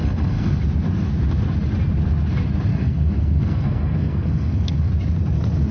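BKM 60102 tram running along the track, heard from inside the passenger cabin as a loud, steady low rumble, with one brief sharp click about four seconds in.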